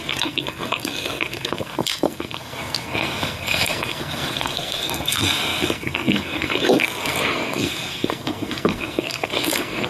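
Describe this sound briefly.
Close-miked eating sounds of people biting and chewing pizza and chicken wings, with many small, irregular mouth clicks and smacks throughout.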